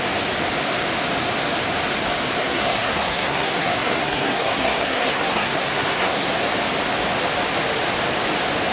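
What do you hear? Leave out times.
Steady rush of Fukuroda Falls, a large tiered waterfall: water falling and crashing without letup.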